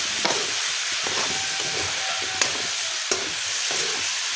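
Meat and potato pieces sizzling in a wok while a metal spoon stirs them, scraping and clinking against the pan at irregular intervals.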